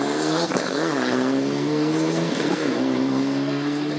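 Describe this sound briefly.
Rally cars at full throttle on a tarmac stage: the first accelerates hard, its engine note climbing and dropping through several gear changes as it passes.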